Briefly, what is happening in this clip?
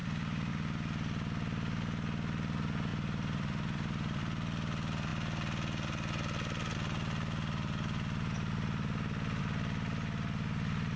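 Homemade minitractor's engine running steadily as it pulls cultivator tines through the soil.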